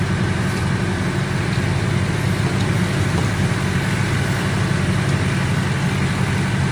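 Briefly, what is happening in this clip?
Steady low mechanical hum with a few light metallic clicks and taps as a brass charging-hose fitting and nut are handled and screwed onto a refrigerator compressor's suction line.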